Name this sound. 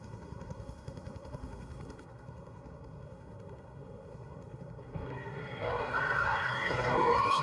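race car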